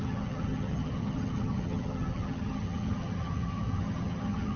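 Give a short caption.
Massey Ferguson 375 tractor's diesel engine running steadily under load, belt-driving a wheat thresher, together with the hum of the thresher's drum. The pitch wavers slightly as the load changes.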